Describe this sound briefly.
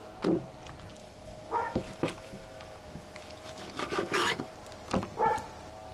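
Knife cutting raw lamb offal on a wooden cutting board: sharp knocks of the blade and meat against the board.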